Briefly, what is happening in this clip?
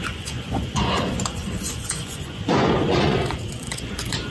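Small scissors snipping through a strip of white paper.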